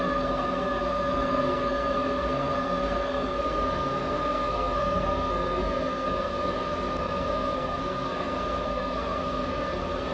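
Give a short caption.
CNC milling machine spindle running at 1000 rpm with an end mill feeding through machinist wax: a steady machine whine made of several tones.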